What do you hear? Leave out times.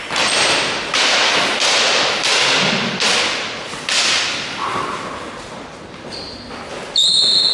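Steel training longswords clashing in sparring.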